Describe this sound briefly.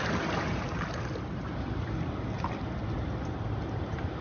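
Harbour water lapping and splashing over a steady low rumble.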